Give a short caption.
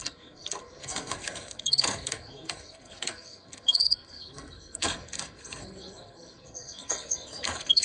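Female canary calling.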